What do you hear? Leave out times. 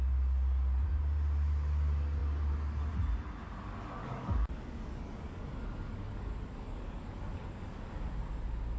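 Street traffic with cars passing at an intersection.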